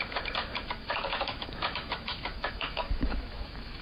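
Typing on a computer keyboard: a quick, uneven run of faint keystrokes that thins out after about three seconds.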